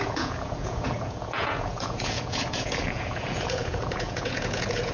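Thick chickpea-and-kidney-bean gravy boiling in an aluminium pot, its bubbles bursting in irregular pops and plops over a low steady hum.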